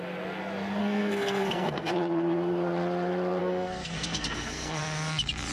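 Rally car engine revving hard as it accelerates, its pitch climbing, dropping sharply at a gear change about two seconds in, then climbing again. About four seconds in the sound cuts to a second rally car, a Toyota GR Yaris Rally1, revving and shifting as it passes close by.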